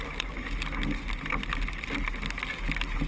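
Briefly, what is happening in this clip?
Wind buffeting the microphone and water rushing past a heeled sailboat's hull.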